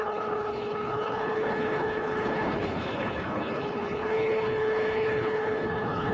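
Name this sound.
jet ski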